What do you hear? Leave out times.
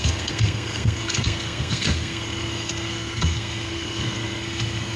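Irregular small clicks and taps of a Dell Inspiron 3558 laptop's plastic and metal internals being handled and pressed into place as its motherboard is refitted, over a faint steady hum.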